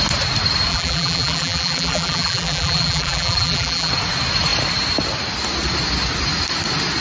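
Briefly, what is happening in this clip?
Small wood fire burning under a cooking pot, giving a few sharp crackles.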